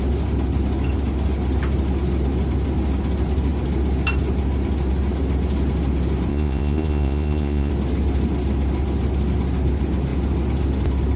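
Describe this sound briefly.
Combine harvester's diesel engine running steadily after repair.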